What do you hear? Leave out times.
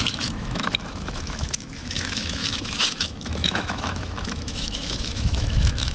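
Crunching, crackling handling noise with scattered small clicks as small plastic bags of coins, caked with dirt, are handled on a fishing magnet.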